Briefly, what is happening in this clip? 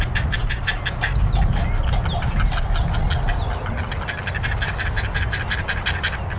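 Outdoor wetland ambience: fast, repeated pulsing animal calls over a steady low rumble, with a few short call notes in between.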